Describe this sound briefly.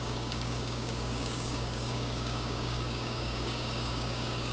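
Dry ice fizzing in water: a steady hissing rush over a steady low hum.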